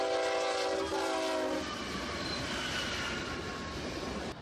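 A multi-note train horn sounds one steady chord for about two seconds, then stops. The rumble and rail noise of a running train follow, and the sound changes abruptly to a duller rumble near the end.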